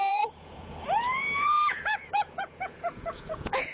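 Girls screaming in fright: a long high scream cuts off about half a second in, a second scream rises in pitch around a second in, then a run of about eight short high shrieks follows until near the end. A passing car rumbles low underneath.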